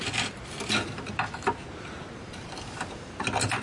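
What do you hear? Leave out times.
Screwdriver prying at a rusted rear brake caliper, steel clicking and scraping against the caliper and its bracket in irregular knocks.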